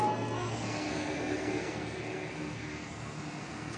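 Steady street traffic noise with a low motor-vehicle engine hum, strongest in the first second. A steady high tone carried over from before stops just after the start.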